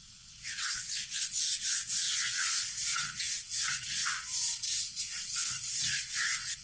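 A hand rubbing dry seasoning into raw goose skin: quick rustling strokes, about three a second, starting about half a second in and stopping shortly before the end.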